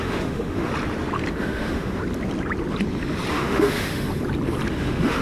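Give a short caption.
Water lapping and splashing against a kayak's hull on a choppy sea, with small splashes scattered over a steady low rush of wind on the microphone.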